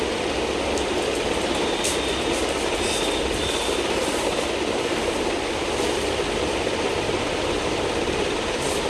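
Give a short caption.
Steady background noise, an even rumble and hiss with no speech, holding level throughout, with a couple of faint ticks.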